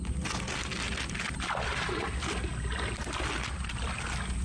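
Shallow creek water splashing and sloshing around a cast net being worked by hand, with a run of small irregular splashes and clicks.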